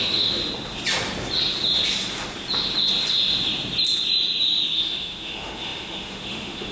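Short, squeaky scraping strokes repeating about twice a second, as a drawing tool is worked across a smooth surface, with a couple of sharp clicks in between.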